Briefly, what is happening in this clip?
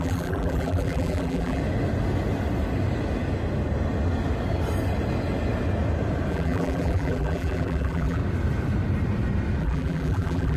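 Freight train of container and tank cars rolling steadily past at a grade crossing: a continuous loud rumble and clatter of wheels on rail.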